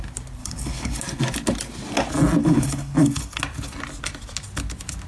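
A thin sheet of origami paper being folded and creased by hand: scattered soft crinkles, ticks and taps as fingers press and slide along the folds.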